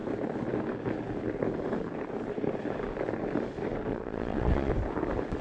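Fat bike's 26-inch wheels with 5-inch tyres rolling through packed, crusty snow, giving a steady crackling crunch, with wind buffeting the microphone in low rumbles over the second half.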